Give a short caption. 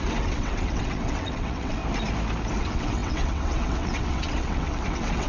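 Ashok Leyland Comet 1611 truck's diesel engine running under way, heard from inside the cab with road noise.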